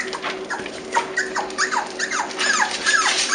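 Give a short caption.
Six-week-old Cavalier King Charles Spaniel puppies whining, a run of short, high cries that fall in pitch, coming in clusters with brief pauses between.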